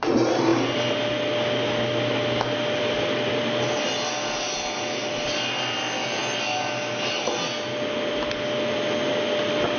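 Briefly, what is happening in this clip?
Table saw running steadily while its blade crosscuts walnut stock on a segment-cutting sled. The sound brightens and grows harsher several times as the blade passes through the wood.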